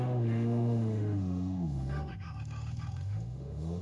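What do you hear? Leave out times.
Daihatsu Feroza 4x4's four-cylinder petrol engine revving up and down again and again under load as it climbs and crawls over steep dirt mounds.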